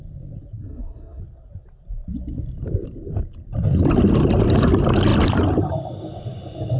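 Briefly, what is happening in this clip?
Scuba diver breathing through a regulator underwater.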